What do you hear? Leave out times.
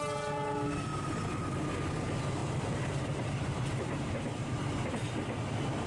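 Diesel-electric locomotive passing at speed at the head of a long passenger train.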